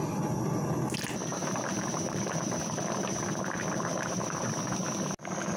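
Water with potato pieces boiling in a metal wok, a dense run of small bubbling pops over a faint steady high tone. A brief knock comes about a second in, and the sound breaks off for a moment near the end before bubbling resumes at a harder boil.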